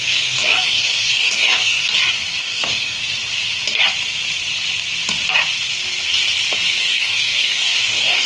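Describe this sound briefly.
Raw boneless chicken pieces sizzling in a little oil in a pan.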